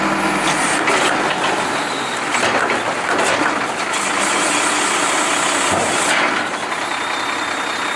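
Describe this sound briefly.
Wittke Express manual side-load garbage truck's diesel engine idling steadily while recycling bins are tipped into its side hopper.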